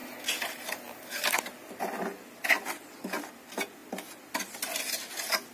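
Bare hand rubbing and smearing wet cement mortar over a patch on a cement water tank wall, in short irregular strokes, a few a second.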